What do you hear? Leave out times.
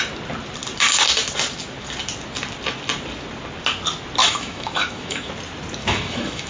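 Close-up eating sounds: a grilled prawn's head and shell being cracked by hand and chewed, in irregular crunches and crackles.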